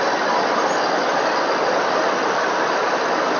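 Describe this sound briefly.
Steady, indistinct background hubbub of a busy hall.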